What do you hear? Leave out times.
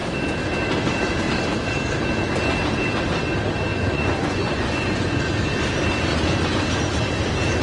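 Freight train cars rolling steadily past a level crossing, their wheels rumbling and clicking over the rails. A steady high-pitched tone sounds over the rumble throughout.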